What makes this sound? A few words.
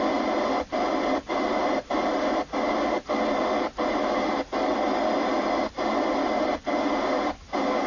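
CB radio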